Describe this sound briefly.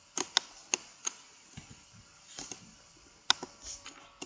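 Computer keyboard keys being pressed one at a time: a dozen or more sharp taps at an uneven pace.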